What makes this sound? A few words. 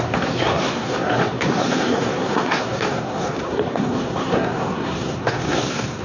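footsteps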